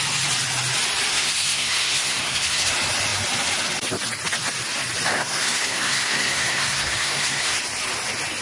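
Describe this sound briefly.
Garden hose with a pistol-grip spray nozzle spraying a steady jet of water through the aluminium fins of an outdoor air-conditioner condenser coil, flushing out clogging dirt and grass.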